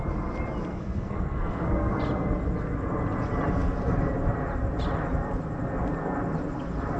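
Steady low outdoor rumble of street ambience, with a few brief high chirps about two and five seconds in.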